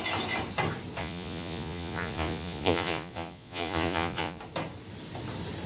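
Diced onion and capsicum being stir-fried in a metal wok over a gas flame: steady sizzling, with the metal ladle scraping and clanking irregularly against the pan.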